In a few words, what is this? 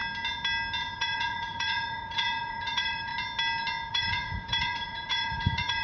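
level crossing bell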